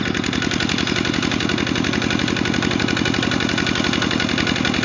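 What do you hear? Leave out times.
Single-cylinder diesel engine of a Kubota walk-behind two-wheel tractor running steadily as it works through a muddy paddy field, growing gradually louder as the tractor comes closer.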